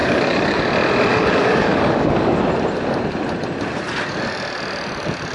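Motorcycle riding noise from a camera on a moving KTM RC 390: wind rushing over the microphone mixed with the bike's single-cylinder engine, swelling about one and a half seconds in and then easing off.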